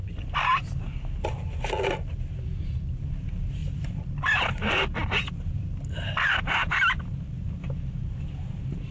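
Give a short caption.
Passenger train running, heard from inside the carriage: a steady low rumble with short squeaks and scrapes coming and going.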